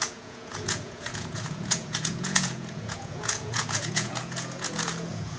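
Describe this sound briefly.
MF3RS stickerless 3x3 speed cube being turned rapidly in a speedsolve.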